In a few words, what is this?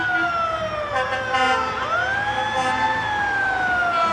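siren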